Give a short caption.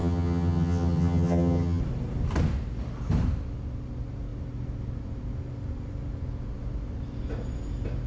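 Steady low rumble and hum inside an SMRT C751B metro train.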